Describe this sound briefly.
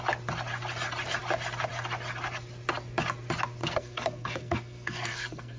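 Metal spoon stirring thick barbecue sauce in a bowl.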